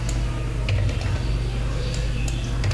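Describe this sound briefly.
A handful of scattered computer keyboard and mouse clicks.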